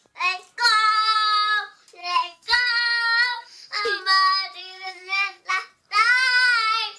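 A young girl singing loudly with no accompaniment, in four or so phrases of long held notes with short breaks between them.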